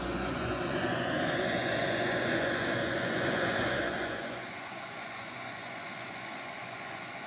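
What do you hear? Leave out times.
Gas torch burning steadily inside a small fire-brick forge, a steady rushing hiss, as a farrier's rasp is heated to a glow for annealing.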